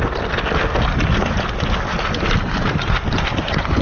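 Footsteps of players running on dirt, with gear rattling: a dense, irregular run of thuds and clicks.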